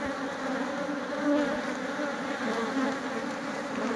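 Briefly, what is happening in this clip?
Honey bees humming steadily over an opened hive.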